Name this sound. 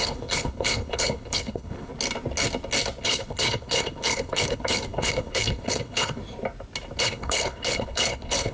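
ratchet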